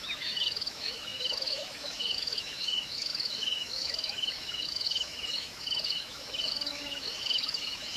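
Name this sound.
chirping animal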